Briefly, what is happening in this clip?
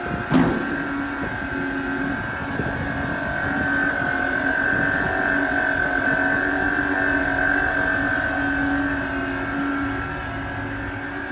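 Avgas fuel truck's pumping system running steadily with a constant whine while fuel circulates through the hose.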